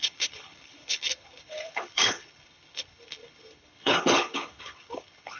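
Slotted metal spoon clinking and scraping against a nonstick frying pan while stirring sautéing vegetables: a sharp clink about two seconds in, a loud pair of knocks about four seconds in, then a few lighter taps.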